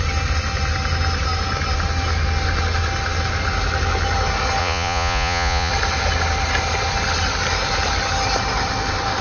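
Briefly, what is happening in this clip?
Huina RC hydraulic excavator running, a steady low hum with a constant whine over it.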